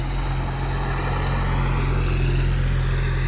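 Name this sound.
engine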